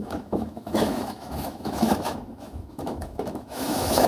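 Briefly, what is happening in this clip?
Scissors cutting and hands tearing and handling a toy box's cardboard and plastic packaging: scattered snips, clicks, crinkles and scrapes.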